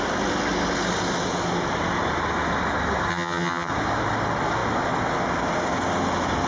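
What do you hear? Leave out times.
Busy city street traffic: car engines running and cars passing by, a continuous hum of road noise.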